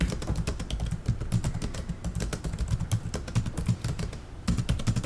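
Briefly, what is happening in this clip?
Computer keyboard typing: a steady, irregular patter of key clicks that starts abruptly and continues throughout.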